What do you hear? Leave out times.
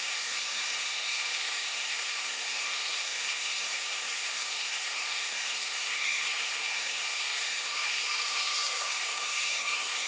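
Handheld electric rotary polisher switched on and running steadily with a high motor whine, buffing the sprayed clear coat on a guitar headstock in the final polishing stage.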